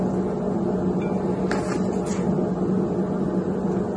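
Steady low machine hum, with a few soft taps about one and a half seconds in as apple slices are set onto spinach in a bowl.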